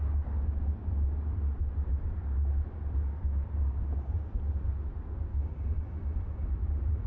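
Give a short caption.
Wind buffeting the microphone of an action camera on a moving bicycle: a loud, steady low rumble.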